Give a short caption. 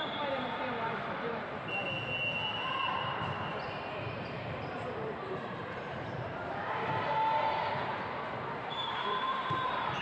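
Volleyballs being hit and bouncing on the hard courts of a large echoing sports hall, over the steady chatter of players and spectators. Short referee whistle blasts sound several times.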